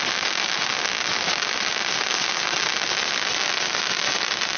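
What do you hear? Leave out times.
Handheld pistol-shaped novelty firework fountain spraying a steady, hissing jet of silver sparks, with a fine crackling throughout.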